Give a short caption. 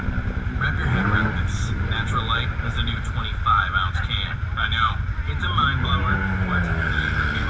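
Side-by-side UTV engines running in a mud bog.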